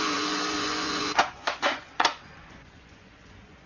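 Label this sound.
router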